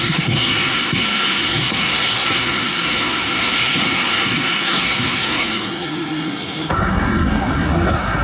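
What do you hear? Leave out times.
A small handheld power tool, used for trimming a cow's hoof, runs at high speed with a high-pitched whir.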